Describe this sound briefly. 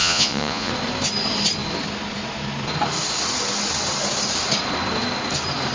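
Automatic cylindrical screen printing machine with pneumatic drive cycling: compressed air hisses out in three bursts.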